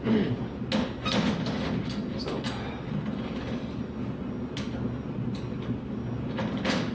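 Scattered clicks and knocks of metal parts being handled on a RealD XL 3D unit's mounting carriage and rail, over a steady low hum.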